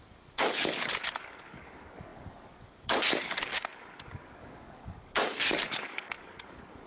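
Three bursts of rapid gunfire a couple of seconds apart. Each burst is several shots in quick succession, and each echoes off the surrounding buildings before dying away.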